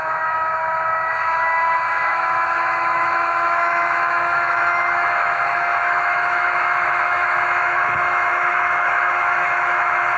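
LeoSoundLab diesel-locomotive sound from an ESU LokSound V5 decoder in an H0 model of the ÖBB 2143, played through the model's small speaker: a steady whirring hiss with a few tones slowly rising in pitch.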